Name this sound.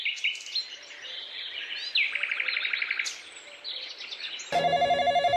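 telephone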